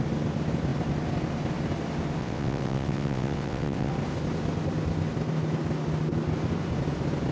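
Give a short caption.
Large upright band sawmill running steadily.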